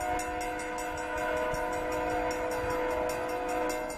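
Air horn of the lead freight locomotive, CP AC4400CW 9676, sounding one long blast of several notes at once that lasts about four seconds.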